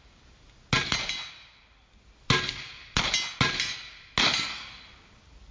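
Six carbine shots in pairs and singles over about three and a half seconds, each a sharp crack with an echoing tail.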